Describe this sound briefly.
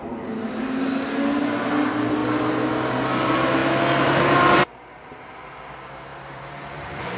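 GT3 race car engines at speed in a few edited clips.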